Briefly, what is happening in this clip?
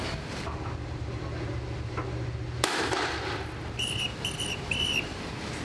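Wind and a steady low shipboard rumble.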